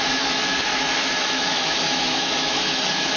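A vacuum cleaner and a second blower run steadily, pumping the air out of a 6,000-gallon aluminium tank, heard from inside the tank. It is an even rush of air with a steady motor whine in it.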